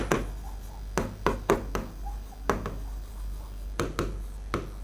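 Stylus writing on the glass screen of an interactive display: a dozen or so irregular light taps and clicks as each letter is drawn.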